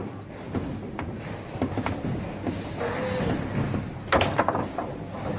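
Table-football play: the ball and the rods' figures knocking on the table, with a quick run of sharp clacks about four seconds in.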